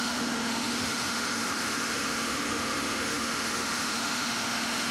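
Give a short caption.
1972 Toyota Corolla's four-cylinder engine idling steadily after a cold start at −15 °C, heard close up with the hood open.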